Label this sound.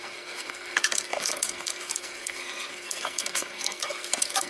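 control arm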